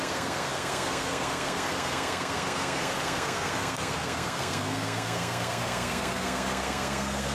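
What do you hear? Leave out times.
Road traffic on a busy street: a steady wash of passing cars.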